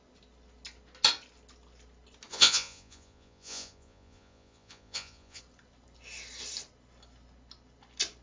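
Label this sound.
cutlery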